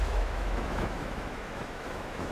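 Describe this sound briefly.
Rushing sea surf and wind.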